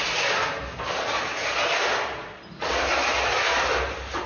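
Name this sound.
putty knife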